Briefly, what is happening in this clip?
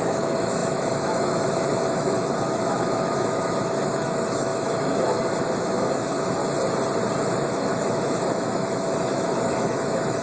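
Steady mechanical hum and hiss with one constant mid-pitched tone, unchanging throughout.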